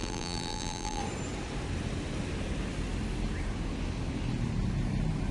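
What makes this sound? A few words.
bus engine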